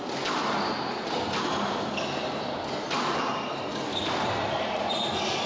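Squash ball struck by rackets and smacking off the court walls in a rally, four sharp hits about a second apart, echoing in the hall, with short high squeaks of court shoes on the floor between them.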